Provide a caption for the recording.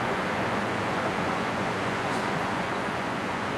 Saws buzzing in busy neighborhood wood shop
The sound of saws cutting wood in a residential neighborhood woodshop. Also, birds chirping, traffic passes, and an occasional prop plane can be heard faintly overhead.
ambience, ambient, birds, circular-saw, construction, cut, cutting, electric-saw, field-recording, hardware, lumber, neighborhood, saw, skil-saw, traffic, wood, woodshop, woodworking